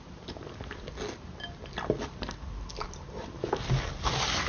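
Close-miked eating sounds: a person chewing a mouthful, with scattered small wet mouth clicks, then a denser crackling chew near the end.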